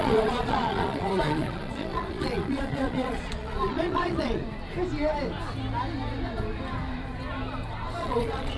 褒忠鄉龍岩村, Yunlin County - at the corner of the road
Matsu Pilgrimage Procession, People are invited to take free food, At the corner of the road